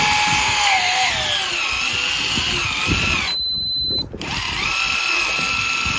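Daiwa electric fishing reel's motor whining as it winds in line. Its pitch slides down and wavers about a second in as the speed is changed, it cuts out briefly past the middle, then it runs steady again at a lower pitch.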